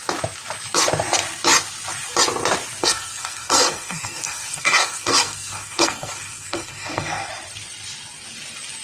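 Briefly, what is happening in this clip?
Steel spatula scraping and knocking against a kadhai as a thick spiced masala paste is stirred and fried in oil. The strokes come irregularly.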